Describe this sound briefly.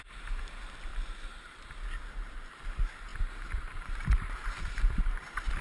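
Skis running and scraping over snow, a steady rushing noise heard through a helmet-mounted GoPro, with irregular sharp knocks as the skis hit bumps.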